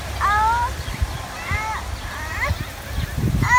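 A crow cawing repeatedly, a run of short, evenly shaped caws about every second, over low wind rumble on the microphone.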